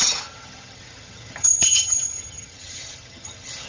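A short scrape, then a hard metal-on-metal clink about one and a half seconds in that leaves a brief high ring, with faint scraping afterwards. This is the sound of metal engine parts or tools being handled and set down during engine disassembly.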